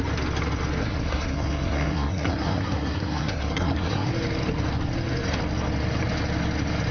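Tractor engine running steadily while pulling a round baler through a windrow of hay, heard from inside the tractor cab as an even low drone with a few faint clicks.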